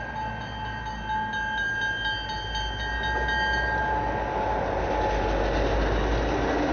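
Diesel freight locomotives of a Canadian Pacific train rumbling past a grade crossing, the noise of engines and wheels on the rails growing louder about halfway through as the train draws level. A steady high ringing tone sounds over it in the first half and fades out.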